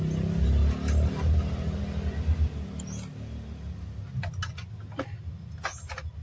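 A low rumble fades away over the first few seconds. Then, from about four and a half to six seconds in, comes a quick run of small sharp clicks and taps as a paintbrush and tools are handled against the projector's circuit boards.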